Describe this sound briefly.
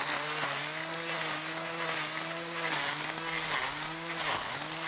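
Cordless electric grass trimmer fitted with plastic blades, running while it cuts tall grass. The motor's hum dips in pitch and recovers over and over as the grass loads it, over a constant swishing and slapping of the blades through the grass.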